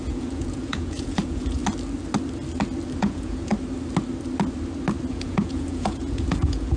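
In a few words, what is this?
stone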